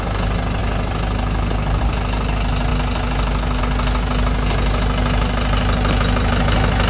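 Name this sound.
bus engine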